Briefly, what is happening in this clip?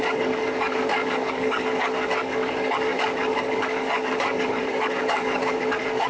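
Free hobbing: a triple-start gear hob cutting the teeth of a worm wheel. The machine drive gives a steady hum, under a dense, rapid crackle of the cutting edges taking chips.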